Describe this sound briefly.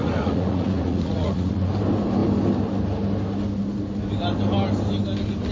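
Steady low engine drone heard inside the wheelhouse of a 23 m XSV20 powerboat running at about 46 knots, with indistinct voices over it at times.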